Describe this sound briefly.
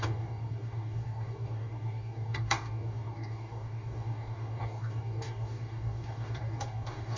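A steady low mechanical hum, with a few sharp light clicks on top.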